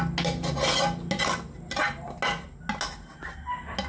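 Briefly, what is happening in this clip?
Metal spoon scraping sticky cooked bukayo (coconut candy) out of a cooking pan: a run of short scrapes with sharp clinks and knocks of spoon against pan.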